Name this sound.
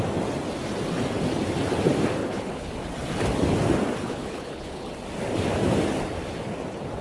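water waves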